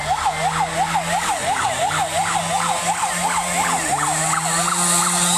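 Emergency vehicle siren in a fast yelp, sweeping up and down about four times a second and growing fainter in the last couple of seconds.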